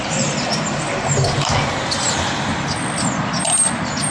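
Small coils of copper wire set down one at a time on a bamboo kitchen scale, giving two light clicks about two seconds apart.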